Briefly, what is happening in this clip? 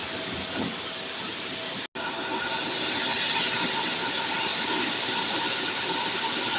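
Machinery running steadily.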